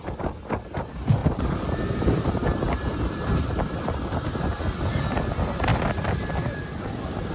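Motorboat under way across the water, with wind buffeting the microphone in uneven gusts.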